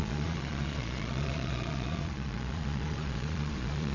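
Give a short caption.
Yamaha Ténéré 700's parallel-twin engine running under way at fairly steady revs; the note rises slightly.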